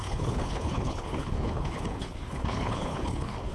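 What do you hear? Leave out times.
Wind buffeting an action camera's microphone on a downhill mountain bike run, over the rumble of knobby tyres and the rattle of the bike on a dry dirt trail, with a couple of sharp clicks.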